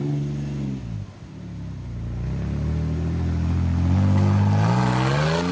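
Off-road 4x4 race vehicle's engine revving hard under heavy throttle. The revs drop about half a second in, build again and climb, then stop abruptly near the end.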